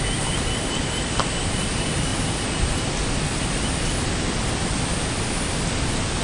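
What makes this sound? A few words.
insects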